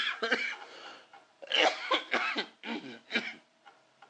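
A man coughing: a fit of several short, harsh coughs, the loudest a little under two seconds in.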